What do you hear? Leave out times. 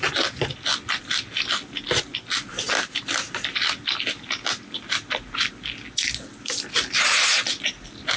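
Close-miked crunchy chewing and biting: a dense run of sharp crunches as raw vegetable and crisp food are chewed.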